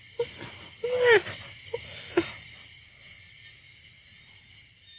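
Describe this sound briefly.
Crickets and other night insects chirring steadily.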